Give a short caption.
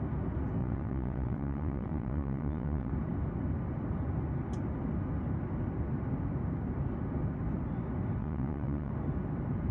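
Steady cabin noise of an airliner in cruise flight: an even rush of engine and airflow noise heard from inside the cabin, with a couple of faint clicks.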